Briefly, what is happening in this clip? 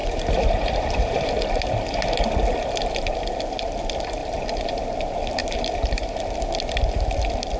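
Underwater ambience picked up by a submerged camera on a coral reef: a steady rush of water noise with scattered sharp clicks and crackles.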